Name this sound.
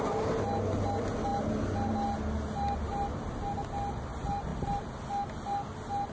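metal detector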